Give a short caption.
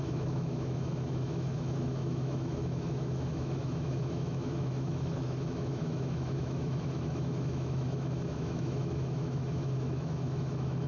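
The twin turboprop engines and propellers of an ATR 42-600 make a steady, deep drone, heard inside the cabin while the airliner is on the ground before takeoff.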